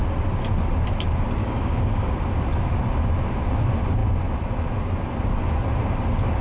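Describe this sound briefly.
Steady low rumble of cockpit noise in a Sukhoi Superjet 100 airliner rolling slowly on the ground after landing.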